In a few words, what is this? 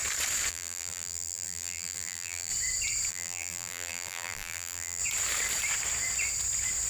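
insects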